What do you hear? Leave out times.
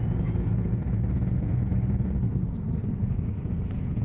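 Bus engine and road noise heard from inside the moving passenger cabin, a steady low hum over a rushing din.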